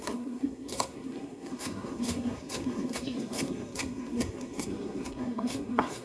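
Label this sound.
tapping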